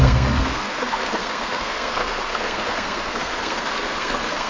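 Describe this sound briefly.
Shallow rocky creek running steadily over stones, an even rush of water.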